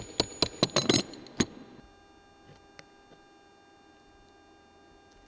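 Rapid, evenly spaced sharp knocks of a metal hand tool working at the rusted fixing screws of a roof-mounted blue beacon, about four a second. They bunch together briefly and stop about one and a half seconds in, leaving a faint steady hum.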